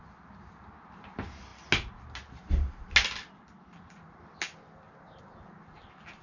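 Handheld wire stripper/crimper cutting and stripping small-gauge red and black power leads: a few sharp clicks and snips, a dull knock, and a short loud rasp in the middle, then one last click.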